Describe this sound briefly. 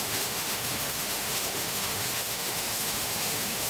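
Heavy downpour: a steady hiss of rain falling on roofs, ground and plants, with water pouring off a roof edge.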